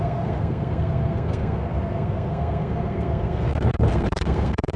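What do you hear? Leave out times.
Kenworth W900L semi truck's diesel engine running under way, a steady low drone with road noise that swells and eases a little as the truck gets moving.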